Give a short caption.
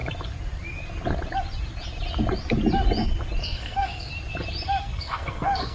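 Birds calling from the riverside: a rapid, unbroken run of short high chirps.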